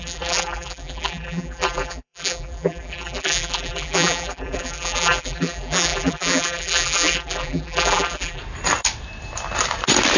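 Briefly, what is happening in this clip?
Plastic zip-lock bags of LEGO pieces crinkling and the loose bricks inside rattling as the bags are taken out of storage bins and set down, an uneven run of rustles and small clicks.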